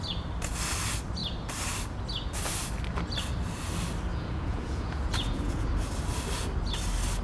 Nürtingen, Deutschland - Swabian 'Kehrwoche'
PCM-D50
...when it's our week to clean the communal areas
Nürtingen, Germany